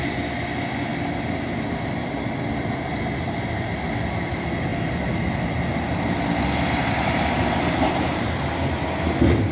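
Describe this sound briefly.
John Deere 9520R tractor's diesel engine running steadily while pushing silage with its front blade.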